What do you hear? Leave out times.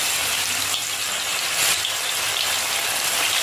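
Pumpkin-seed paneer pieces sizzling as they fry in hot oil in an aluminium kadai.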